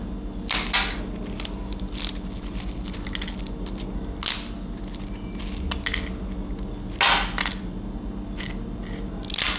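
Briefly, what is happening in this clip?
Thin, crisp-fried potato crepes snapped and crumbled by hand into brittle shards: a dozen or so sharp crackling breaks, coming irregularly, some in quick clusters.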